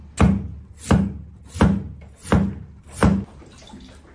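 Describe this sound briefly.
Cleaver chopping raw potato slices on a wooden chopping board.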